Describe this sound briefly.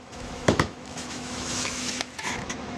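A large sheet of brown kraft paper rustling and crinkling as it is rolled out and spread over a workbench by hand, with a few sharp knocks and taps.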